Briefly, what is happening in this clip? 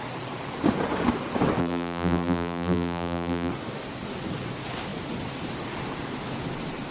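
Thunderstorm: steady rain hissing, with two rolls of thunder.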